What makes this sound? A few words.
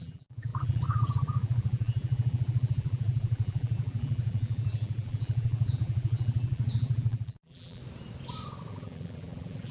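boat engine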